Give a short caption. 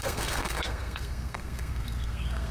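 Heavy cleaver cutting through crisp-skinned roast chicken: crackling, snapping clicks and knocks.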